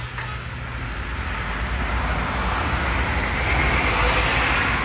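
Vehicle noise: a steady low engine rumble, with a hiss that swells about three seconds in and stays to the end.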